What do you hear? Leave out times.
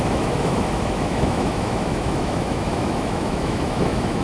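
Steady low wind rush over the microphone of an action camera on a Honda CB500X motorcycle riding along a country road at speed, mixed with the bike's running and road noise, swelling slightly now and then.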